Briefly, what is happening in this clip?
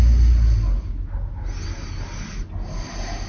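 A man breathing close to the microphone.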